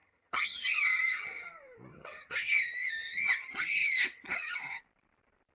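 Young baboons screaming: a series of shrill, wavering squeals from about half a second in, stopping about five seconds in.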